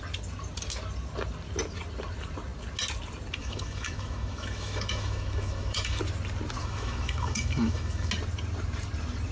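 A metal spoon clicking and scraping against a plate now and then as a saucy seafood salad is scooped up, with quiet wet eating sounds between; the sharpest clicks come about two and a half and five and a half seconds in. A faint low hum runs underneath.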